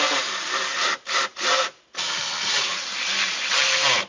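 Milwaukee Fuel cordless ratchet running down bolts, its motor whining under load. It runs for a second, gives a few short blips, then runs for about two seconds more and stops just before the end.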